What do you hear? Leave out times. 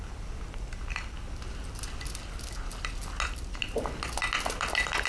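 A spoon stirring a thick, gritty paste of banana, sugar and rice flour in a glass bowl, clinking and scraping against the glass.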